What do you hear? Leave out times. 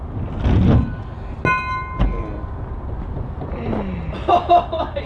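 A heavy 10-pound weight on a fishing line knocks against a pickup truck.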